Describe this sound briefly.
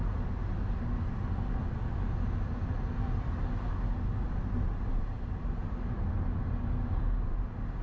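A vehicle driving through city streets: a steady low engine and road rumble with surrounding traffic noise.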